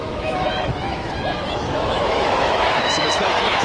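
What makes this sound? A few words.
crowd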